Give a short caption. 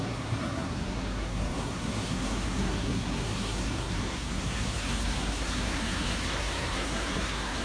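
Steady rain falling on wet paving and a flooded road.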